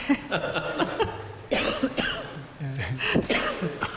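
Several people laughing in short, irregular bursts, mixed with coughing; the two loudest bursts come about halfway through and near the end.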